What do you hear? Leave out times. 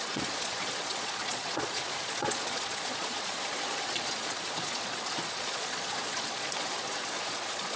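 Axe splitting firewood logs on a chopping block.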